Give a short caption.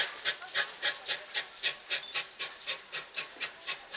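Steam locomotive pulling away.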